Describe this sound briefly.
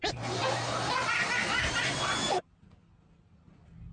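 Upright vacuum cleaner running, with voices over it. After a short gap come a few sharp knocks.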